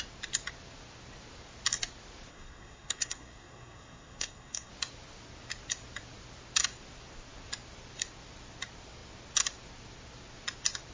Sound effects > Objects / House appliances
A hand turbine radio dial turn ratcheting.